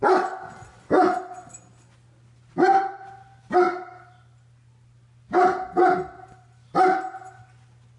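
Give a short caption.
German Shepherd barking indoors.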